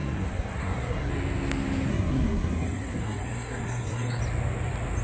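Outdoor background with a low engine hum, like passing road traffic, under a steady thin high whine. A few short bird chirps come about three and a half seconds in.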